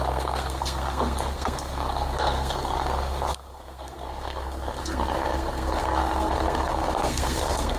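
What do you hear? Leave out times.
Water trickling and splattering from a hydroponic table's overflow outlet beside the reservoir barrel, a steady thin stream.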